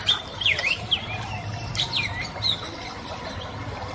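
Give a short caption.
Small birds chirping on and off, with the water splashing and dripping as a wet cast net is drawn in, in two louder bursts.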